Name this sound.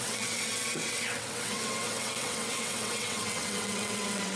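hand tools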